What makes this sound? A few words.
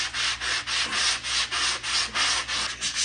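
sanding sponge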